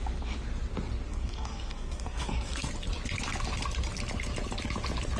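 Wet, crackly mouth sounds of a black dog chewing and mouthing at a hand while it is rubbed, many irregular little smacks and clicks over a steady low rumble.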